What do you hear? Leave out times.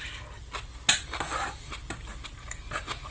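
A person chewing a mouthful of noodles, with soft wet mouth sounds and many small clicks.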